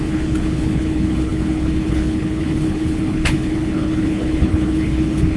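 Steady cabin noise of an airliner taxiing: a low rumble with a steady hum, and a single sharp click about three seconds in.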